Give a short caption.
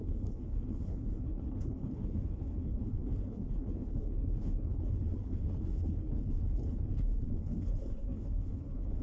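Car driving on the road.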